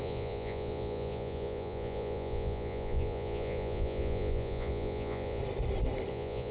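Quadcopter's electric motors and propellers humming steadily as it hovers at a distance, with a couple of brief low bumps about three and six seconds in.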